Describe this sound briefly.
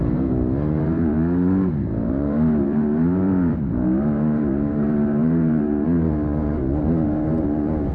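Onboard sound of a dirt bike engine ridden hard, its pitch rising and falling over and over with the throttle and gear changes.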